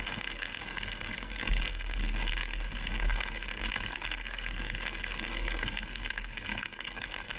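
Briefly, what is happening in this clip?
Heavy rain on a moving car, heard from inside the cabin: a dense, steady hiss of rain and tyre spray on the flooded road over a constant low rumble.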